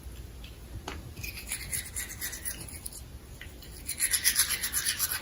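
Toothbrush scrubbing a small dog's teeth: faint, quick back-and-forth bristle strokes that grow stronger from about three and a half seconds in.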